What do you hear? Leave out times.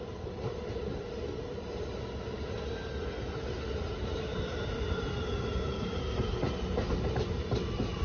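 2020–21 Kawasaki R211A subway car's Alstom OptONIX IGBT-VVVF traction inverter and motors whining, the tones falling steadily in pitch as the train slows, over the rumble of the train.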